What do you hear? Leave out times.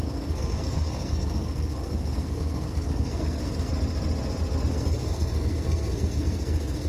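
Diesel locomotive idling with a steady low rumble.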